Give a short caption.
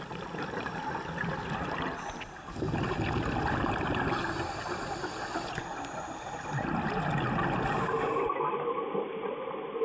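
Underwater sound picked up by a scuba diver's camera.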